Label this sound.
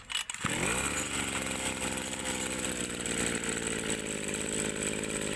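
brush cutter engine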